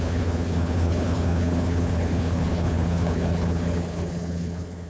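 Greenhouse misting system running: a steady hiss of water mist from the overhead nozzles over a steady low machine hum, fading away near the end.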